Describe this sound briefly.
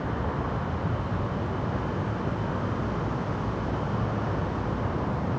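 Steady outdoor background noise, an even hiss with a faint high steady tone over it, unchanging throughout. No thunder is heard.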